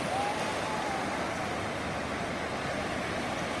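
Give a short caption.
Sea surf washing in over the shallows at the shoreline.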